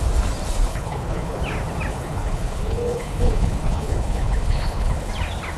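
A pigeon cooing a few low notes about three seconds in, with short high chirps from small birds before and after, over a steady low rumble.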